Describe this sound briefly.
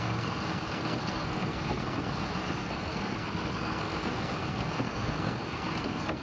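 JCB TM310 telescopic wheel loader's diesel engine working steadily as it loads muck.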